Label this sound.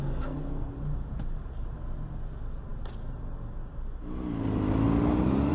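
motorcycle engine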